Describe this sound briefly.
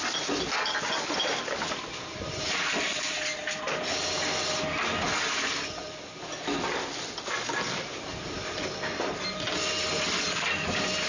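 Envipco ULTRA 48 reverse vending machine taking in plastic bottles fed one after another: a continuous din of clattering and crunching containers over the machine's running mechanism.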